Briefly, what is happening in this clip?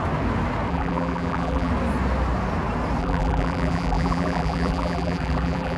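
Steady, loud road-traffic noise: vehicles running along a busy street, with a deep low rumble.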